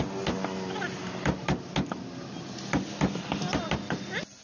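A blade chopping on a block: about a dozen sharp, irregular strikes with a steady low hum behind them. The chopping stops about four seconds in, leaving a quieter stretch with one last strike near the end.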